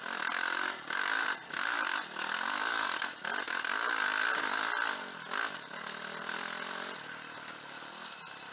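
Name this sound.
quad bike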